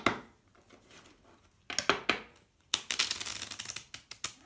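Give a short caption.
A deck of playing cards being shuffled by hand, in several short papery bursts with pauses between them.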